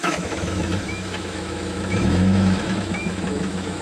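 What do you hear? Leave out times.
Steady drone of crickets or cicadas.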